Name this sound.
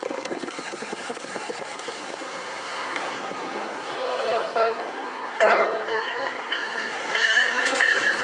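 passenger train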